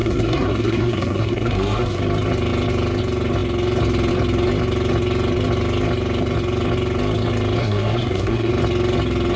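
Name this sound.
outboard motor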